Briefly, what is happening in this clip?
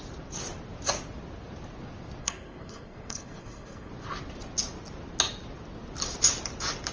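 Close-miked mukbang eating sounds: wet lip smacks and mouth clicks while chewing snow crab meat, coming as irregular sharp ticks.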